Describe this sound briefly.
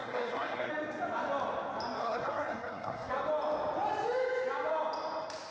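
Basketball game in a large, echoing indoor hall: the ball bouncing on the hardwood court, with short sharp knocks and brief high squeaks, amid players' voices calling out.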